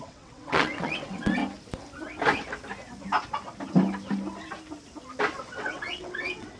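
Hens clucking, mixed with high chirping and four sharp knocks about a second and a half apart.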